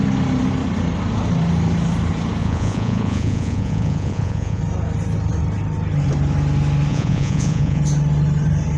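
A bus engine running steadily while the bus is under way, heard from inside. Its note shifts as it goes, with a stronger note from about two-thirds of the way through and two brief clicks near the end. The engine has been modified and sounds like an older Euro 3 bus.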